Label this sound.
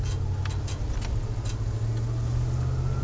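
car exhaust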